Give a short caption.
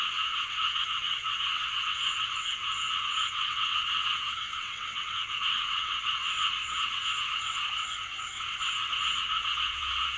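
A dense chorus of frogs calling steadily.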